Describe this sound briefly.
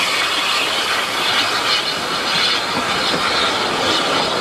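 Narrow-gauge steam locomotive running past close by.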